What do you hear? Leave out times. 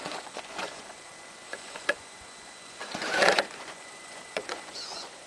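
Radio-controlled rock crawler truck climbing over rocks: its electric drivetrain whirs in short bursts while the tyres scrabble and scrape on stone, with a few louder bursts spread through.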